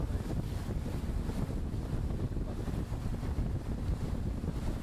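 Wind buffeting the camera microphone: a loud, steady, irregular low rumble.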